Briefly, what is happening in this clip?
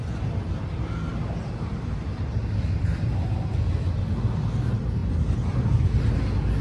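A train rolling by.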